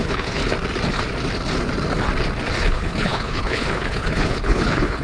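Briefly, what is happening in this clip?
Steady wind noise buffeting the microphone: an even, rumbling rush with no distinct events.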